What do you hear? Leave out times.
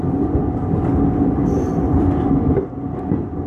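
Passenger coaches of an express train rolling and gathering speed, heard from an open coach doorway. A steady wheel rumble runs throughout, with many clicks from rail joints and a few brief high wheel squeals.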